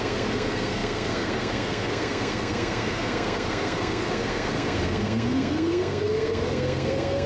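New Flyer XD40 diesel bus heard from inside the cabin: a steady engine and ventilation hum. About four and a half seconds in, the bus pulls away; the engine note grows stronger and a whine rises steadily in pitch as it accelerates.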